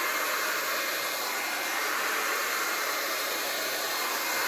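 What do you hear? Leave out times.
Hand-held hair dryer running steadily, a rushing airflow with a thin high motor whine, swelling and easing a little as it is swept over wet acrylic paint.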